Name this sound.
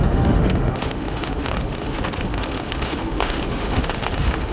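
wind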